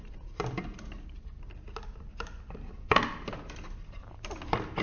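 Scattered light clicks and knocks of hard plastic and wood being handled: a clear polycarbonate slide plate and small wooden parts being shifted and set on a mahogany mortising jig. The loudest knocks come about halfway through and near the end.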